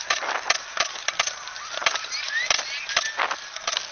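Sharp, irregular metallic clicks and clinks, about three a second, as Allen-head bolts are backed out of a hydraulic drive motor's housing with a cordless drill.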